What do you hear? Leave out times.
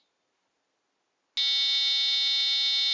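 HeathKit Smoke Sentinel 30-77L photoelectric smoke alarm's mechanical horn sounding under the test button.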